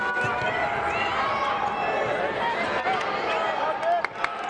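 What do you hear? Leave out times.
A basketball being dribbled on a hardwood court, with sneakers squeaking under running players and crowd voices calling throughout.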